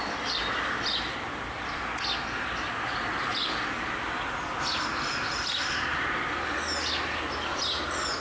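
Birds chirping: short high notes repeating every second or so over a steady background hiss.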